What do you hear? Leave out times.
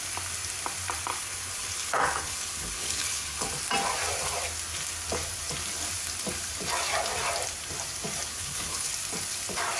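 Softened onions and freshly added ground spices frying in oil in a non-stick frying pan, sizzling steadily while a wooden spatula stirs and scrapes through them.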